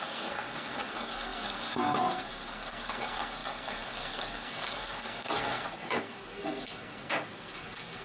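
Chopped vegetables frying in hot masala in an aluminium kadai with a steady sizzle. A loud sharp metal clank comes about one and a half seconds in, and a wooden spatula knocks against the pan several times as the mix is stirred.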